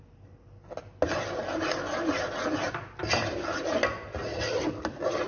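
Metal spoon scraping and stirring thick semolina halwa against the sides and bottom of a metal pot. The scraping starts about a second in and keeps going, with a short break near the middle.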